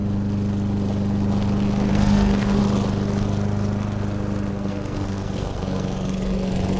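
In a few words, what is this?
lawn mower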